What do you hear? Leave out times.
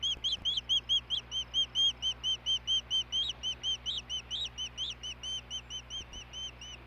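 Osprey calling.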